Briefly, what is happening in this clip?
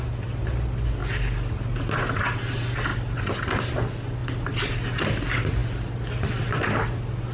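Objects handled on a desk: irregular taps, knocks and paper rustles as a stylus is set down on a tablet and a paper textbook is pulled over and opened. A steady low hum runs underneath.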